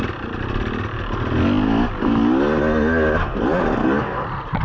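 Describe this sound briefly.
Enduro motorcycle engine revving hard, its pitch wavering up and down with the throttle on a rough climb.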